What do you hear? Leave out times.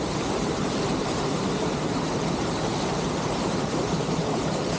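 Lake passenger ship under way: a steady engine drone with a constant low hum, over the even rush of water along the hull and wind.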